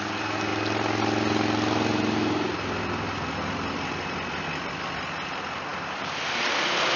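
Pickup truck engine running steadily as it tows a boat trailer past at low speed, fading out about two and a half seconds in. Near the end there is a short rush of hissing noise.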